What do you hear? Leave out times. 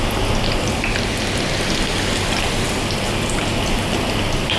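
Battered onion rings deep-frying in a pan of hot oil: a steady sizzle with many small crackles and pops.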